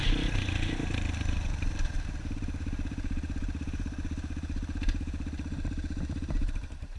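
Dirt bike engine running as the bike slows and rolls to a stop, then idling with an even, rapid putter for a few seconds before it cuts off near the end.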